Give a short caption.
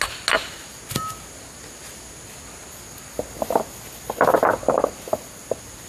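Large field stones being set into a soil foundation trench by hand: irregular sharp clacks and knocks as stone meets stone, some in quick clusters, with scraping of soil and grit between them.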